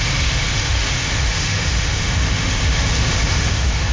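Steady low rumble of an engine idling in the background, loud and even.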